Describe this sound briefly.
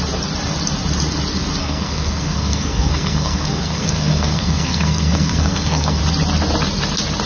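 Wheat-flour malpua batter frying in hot oil in a pan: a faint, steady sizzle with scattered small crackles.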